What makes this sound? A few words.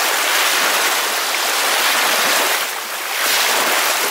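waves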